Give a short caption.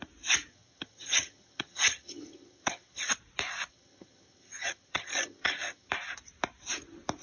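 Steel folding-knife blade stropped on a strop loaded with half-micron diamond emulsion.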